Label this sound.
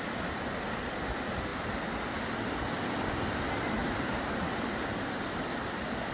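sea waves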